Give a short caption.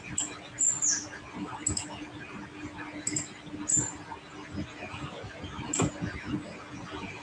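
Computer mouse buttons clicking now and then, about a dozen short, sharp clicks at irregular intervals, over a faint steady low hum.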